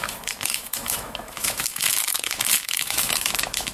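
Clear plastic packaging bag crinkling in quick, irregular crackles as hands squeeze a foam squishy toy through it.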